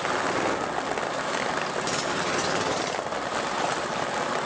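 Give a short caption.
Predator single-cylinder four-stroke engines of minibikes running under throttle on a dirt track, under a steady rushing noise.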